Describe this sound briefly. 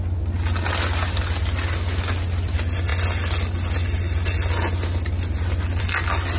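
Brown kraft packing paper and white tissue wrap rustling and crinkling as hands dig through it and lift out a potted plant.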